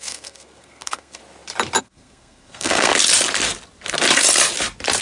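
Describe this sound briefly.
Hands playing with slime: faint crackling as orange slime is pressed through a wire mesh.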